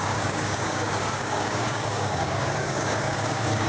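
Engines of several banger racing cars running on the track, a steady low drone under a wash of noise.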